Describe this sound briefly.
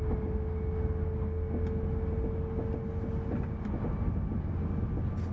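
Tohoku Shinkansen train running at speed, heard from inside the passenger cabin: a steady low running noise of the train in motion.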